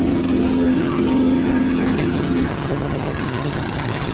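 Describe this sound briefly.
Husqvarna dirt bike engine being ridden hard, revving up and down as the throttle is worked.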